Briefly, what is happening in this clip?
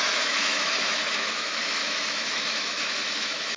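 Running noise of a 3D-printed model T-34 tank driving through grass, a steady mechanical whirr that grows louder as it comes close, peaks.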